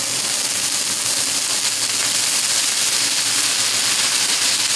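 Sake squirted from a squeeze bottle onto fried rice on a hot griddle top, bursting into a loud, steady sizzle that starts suddenly as the liquid hits the hot metal.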